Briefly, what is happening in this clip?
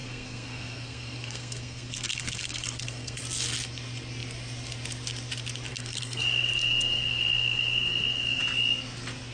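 A flavor syrup pump dispenser at a coffee station is pressed down in a few quick clicks over a steady low equipment hum.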